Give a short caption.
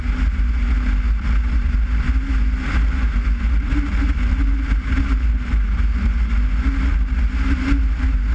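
Skoda Forman car driving at a steady pace: a continuous engine drone that wavers slightly in pitch, over a heavy low rumble of road and wind noise.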